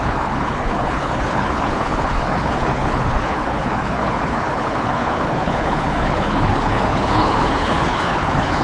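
Steady city road traffic, a continuous hum of passing cars, getting slightly louder in the last few seconds.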